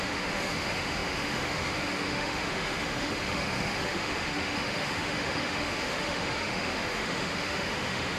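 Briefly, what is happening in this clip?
Steady machinery noise of a sintered-slab production line, with motor-driven roller conveyors carrying large ceramic slabs. It is an even, unbroken noise with a faint low hum underneath.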